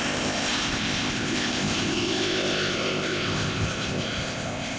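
Large-scale radio-controlled model warbird's engine and propeller running at high power for the takeoff roll. It gives a steady engine tone whose pitch climbs slightly over the first couple of seconds.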